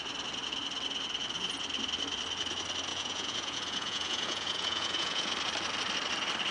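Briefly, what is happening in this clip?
Coal-fired 16 mm scale live-steam garden railway locomotive running with its wagons: a steady hiss of steam and running noise.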